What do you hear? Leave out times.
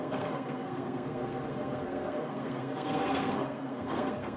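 Drill press motor running steadily while its bit is plunged into a wooden 4x4 block to cut shallow cupped holes.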